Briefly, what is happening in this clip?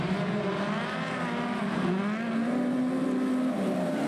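Speedcars (midget racing cars) racing, several engines running at once with their pitch rising and falling as they rev and pass by.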